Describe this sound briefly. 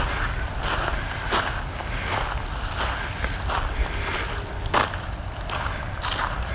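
Irregular crunching and crackling of ice, many sharp clicks at uneven spacing, over a low steady rumble.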